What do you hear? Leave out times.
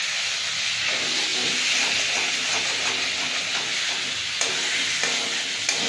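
Potato pieces sizzling in hot oil in a metal kadai while a metal spatula stirs and scrapes them around the pan.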